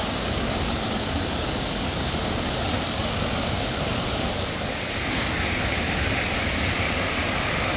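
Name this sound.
waterfall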